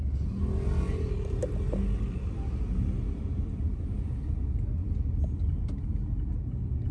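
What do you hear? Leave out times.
Steady low rumble of a car driving slowly along a street: engine and tyre noise.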